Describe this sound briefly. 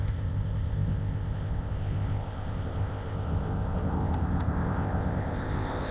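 Car traffic on a city street, with vehicles passing over a steady low hum.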